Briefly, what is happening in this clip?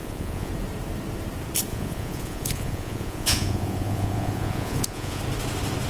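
A steady low hum.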